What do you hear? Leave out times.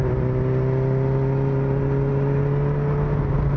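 Sport-touring motorcycle engine running steadily under way, its pitch dipping and rising gently several times as the throttle is eased and opened through the bends.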